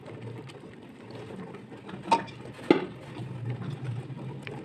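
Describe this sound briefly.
Hot chicken broth poured from a pressure cooker through a metal mesh strainer into an aluminium pot, splashing and trickling, with a few sharp metal clinks of the strainer against the pot.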